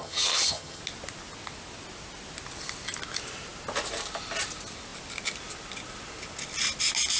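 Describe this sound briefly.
Plastic model-kit part being smoothed by hand with a thin abrasive tool.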